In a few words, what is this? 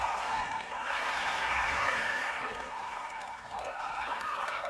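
crowd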